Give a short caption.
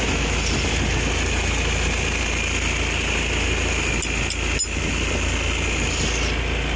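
Wheel excavator's diesel engine running steadily, heard from inside the operator's cab.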